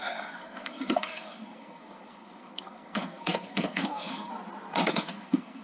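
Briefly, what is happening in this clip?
Typing on a computer keyboard: short runs of keystrokes with pauses between them.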